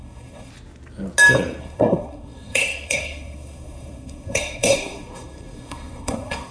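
A metal spoon knocking against a glass mixing bowl as mashed sweet potato is scraped off into it: sharp, ringing clinks, three loud pairs followed by two lighter taps near the end.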